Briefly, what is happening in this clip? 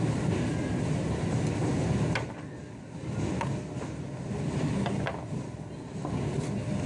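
Steady mechanical rumble and hum of a meat-cutting room's machinery, with a faint steady tone, running under occasional clicks and scrapes of a boning knife on lamb and the cutting board.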